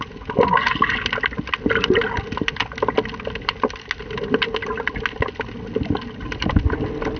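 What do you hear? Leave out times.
Underwater ambience recorded with the camera submerged: water moving against the microphone, overlaid with dense, irregular crackling clicks, and a few low swishes.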